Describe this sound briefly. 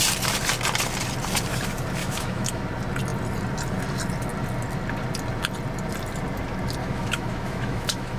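Close-miked eating of a crispy fried chicken sandwich.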